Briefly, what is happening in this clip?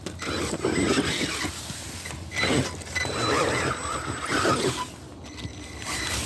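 RC rock bouncer crawling over boulders. Its electric drive whines in short bursts of throttle, and its big tyres and chassis scrape and knock against the rock.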